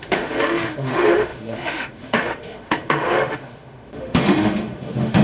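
Metal ladle scraping and clanking against a large metal biryani pot as cooked mutton biryani is turned over and mixed, with a few sharp clinks and a louder scrape near the end.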